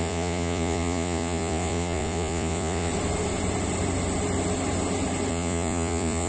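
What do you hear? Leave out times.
Rotary piling rig's diesel engine running steadily as it works the kelly bar and drilling tool in the borehole.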